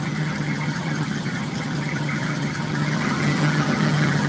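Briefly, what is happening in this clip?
Vehicle engine idling and running slowly, a steady low hum.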